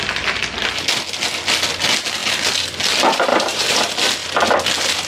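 Plastic produce bag crinkling as green bell peppers are tipped out of it and knock into a clear plastic fridge bin: a dense run of rustling and light knocks that cuts off abruptly near the end.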